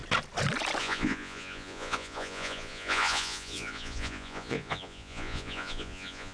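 A flock of chickens calling, with many short high calls through the second half, over sharp knocks and clatters of plastic poultry waterers being handled and set down on the ground.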